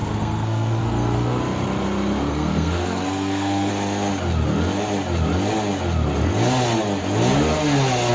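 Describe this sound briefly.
Bajaj Discover motorcycle's single-cylinder four-stroke engine running and being revved up and down over and over by the throttle. It is freshly rebuilt with a new piston and rings and runs without the knocking that the seized piston used to make.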